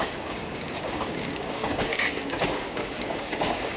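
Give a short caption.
Indian Railways blue ICF passenger coaches rolling past close by, their wheels clattering over the rail joints in a steady run of clicks and knocks.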